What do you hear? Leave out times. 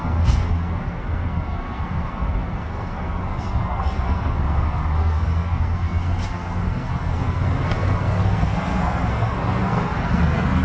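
Interstate traffic going by: a steady rush of tyre and engine noise from cars passing at highway speed.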